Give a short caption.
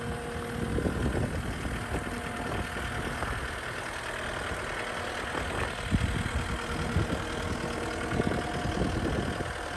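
Caterpillar 259D compact track loader's diesel engine running as the machine drives.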